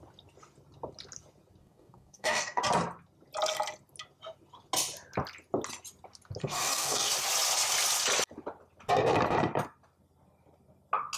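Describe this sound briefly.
Tomato sauce being ladled from a stainless steel pot over cabbage rolls in a slow cooker: the sauce splashes and drips, and the metal ladle clinks against the pot, in short bursts with pauses between.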